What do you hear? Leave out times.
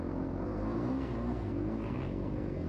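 Enduro motorcycle engine running under changing throttle while riding, its pitch rising and falling.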